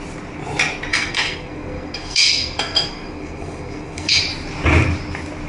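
Screwdriver working a screw in a small wall fitting against tile: irregular sharp metallic clicks and clinks, with a duller knock about five seconds in.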